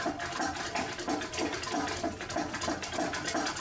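Spoon stirring supplement powder in a cup, clinking and scraping against the sides in a steady rhythm of about three strokes a second.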